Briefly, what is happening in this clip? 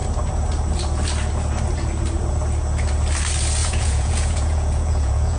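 Kitchen sounds at a gas stove.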